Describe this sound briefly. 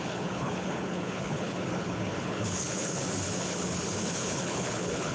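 Cabin noise inside a BKM 32100D trolleybus standing still: a steady low electrical hum.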